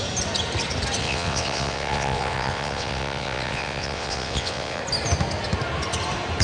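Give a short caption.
Basketball being bounced and players' shoes thudding and clicking on a hardwood gym floor during play, faint and scattered.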